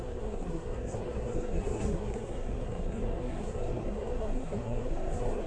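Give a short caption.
Onboard running sound of a Keihan 9000 series electric train underground.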